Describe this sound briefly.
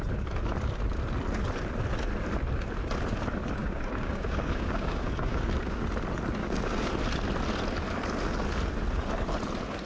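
Wind buffeting the microphone of a handlebar-mounted camera on a mountain bike being ridden over a loose, stony trail, mixed with tyres crunching on gravel and the bike rattling.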